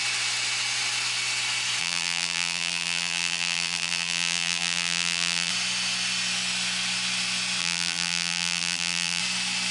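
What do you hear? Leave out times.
A 15 mm-throw dual-action polisher running steadily on car paint, compounding a test spot.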